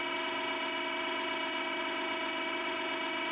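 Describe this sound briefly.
Hydraulic power unit of a Schiavi HFBs 50-25 press brake, its electric motor and pump running unloaded with a steady whine made of several even tones that hold unchanged throughout.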